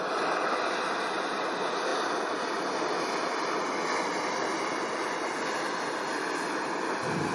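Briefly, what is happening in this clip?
Fast patrol boat passing close.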